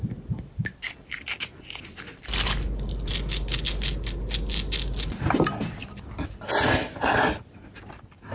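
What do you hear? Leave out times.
Eating crisp panko-coated vegetable tempura: a long run of sharp crunches and chewing.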